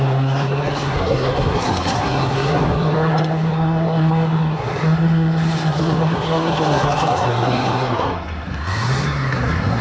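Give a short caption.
Banger car being driven around a yard, its engine revving up and down over and over. A high whine rises and falls with the revs at times.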